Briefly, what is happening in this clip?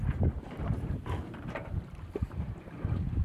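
Wind buffeting the microphone over water sloshing along a sailboat's hull, rising and falling in uneven gusts with scattered small splashes.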